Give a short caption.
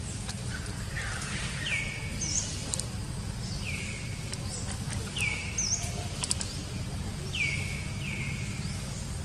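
A bird calling over and over.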